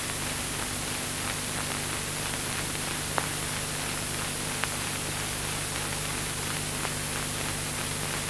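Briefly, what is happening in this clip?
Steady hiss and low hum of an old film soundtrack, with a few faint scattered clicks.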